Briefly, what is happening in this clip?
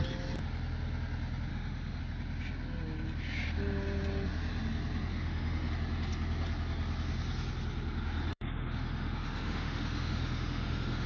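Farm tractor engine running steadily under load as it works a field: a constant low drone.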